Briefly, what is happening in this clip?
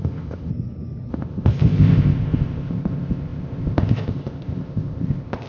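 Aerial firework shells bursting.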